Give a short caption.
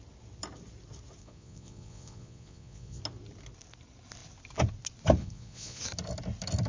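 Metal tools and parts clinking and rattling during work on a car's steering shaft universal joint under the dashboard: a few separate sharp clicks.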